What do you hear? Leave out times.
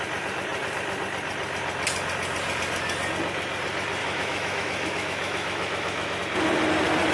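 Ursus 1201 tractor's diesel engine running steadily while pushing hay with a front push bar.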